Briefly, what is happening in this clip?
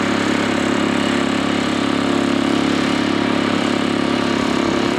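Holder Cultitrac A12's air-cooled single-cylinder two-stroke Sachs diesel running steadily while the tractor pulls a plough through the field.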